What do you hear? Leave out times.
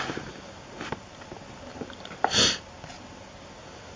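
2018-19 Panini NBA Hoops basketball cards being handled and swapped one by one.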